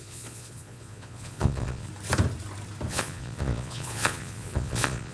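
Kitchen knife chopping through a white onion onto a hard cutting board: a series of sharp knocks, roughly one every two-thirds of a second, starting about one and a half seconds in, over a low steady hum.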